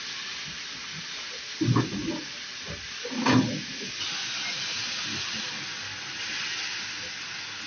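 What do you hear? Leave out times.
Water running from a water dispenser's tap into a plastic cup, a faint steady hiss.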